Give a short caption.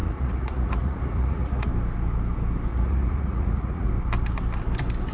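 Car driving slowly over a rough dirt desert track, heard from inside the car: a steady low rumble of engine and tyres with scattered clicks and rattles from the bumpy ground.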